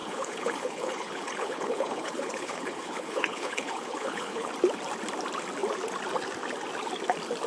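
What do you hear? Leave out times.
Shallow river water trickling and gurgling over rocks, with scattered small plinks.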